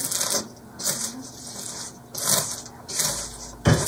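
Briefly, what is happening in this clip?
Caramel-coated popcorn rustling and crunching as it is stirred with a wooden spoon in a stainless steel mixing bowl, in short irregular scrapes.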